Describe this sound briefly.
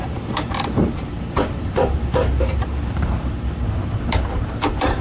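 A socket ratchet clicking in short, irregular runs as the oil drain plug is worked loose.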